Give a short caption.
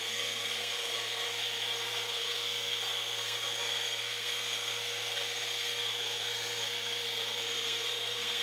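Random orbital sander running steadily while sanding a walnut live edge, with a dust extractor drawing through its hose.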